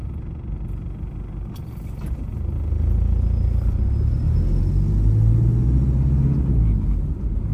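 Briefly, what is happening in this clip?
Car driving.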